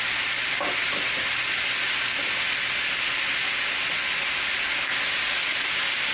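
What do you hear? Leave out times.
Chicken thighs sizzling steadily on a hot tabletop grill, with a few sharp clicks of metal tongs against the grill plate as the pieces are handled.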